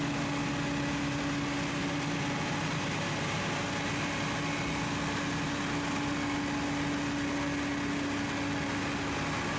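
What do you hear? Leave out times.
Diesel engines of a subway snow-thrower work train, diesel locomotives coupled to rail snow-thrower units, running at close range as the train creeps past: a loud, steady engine drone with a low hum.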